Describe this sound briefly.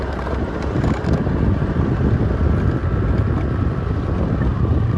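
Wind buffeting the microphone over a steady low rumble of a vehicle on the move along a dirt track.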